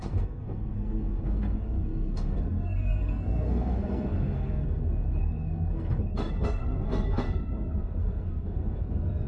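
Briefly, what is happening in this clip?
Restored 1930s Liverpool bogie tram No.762 running along the track.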